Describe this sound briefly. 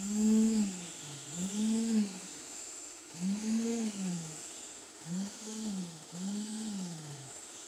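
Concrete poker vibrator running while it is worked through wet concrete in wall formwork.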